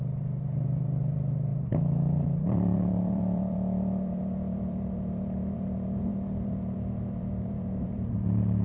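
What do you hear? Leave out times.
2017 Yamaha MT-07's parallel-twin engine through an Akrapovic titanium exhaust with the dB killer removed, running under way at fairly steady revs. Its pitch steps up and down several times as the throttle or gear changes.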